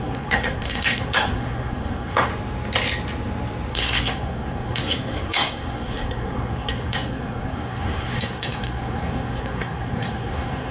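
Irregular sharp metallic clicks and clinks as a wheelchair wheel-lock brake clamp is handled and adjusted on the frame tube, the loudest about five and a half seconds in.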